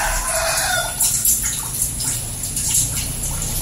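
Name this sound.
rooster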